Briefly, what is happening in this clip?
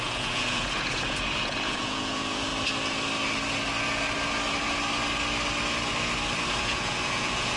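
Naturally aspirated Subaru BRZ's stock 2.0-litre flat-four engine driven hard on track, heard from inside the cabin. The engine note climbs through the revs and drops back repeatedly as the car accelerates, shifts and brakes, over a steady hiss of wind and road noise.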